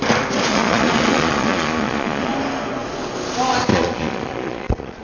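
A loud scraping hiss starting suddenly and lasting a few seconds, with a short squeak near its end. Sharp knocks and bumps follow near the end as the action camera is grabbed and handled.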